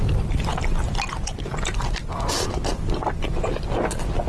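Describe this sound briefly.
Close-miked eating sounds: wet chewing and lip smacks with many short, sharp clicks, and chopsticks scraping and tapping in a glass food container.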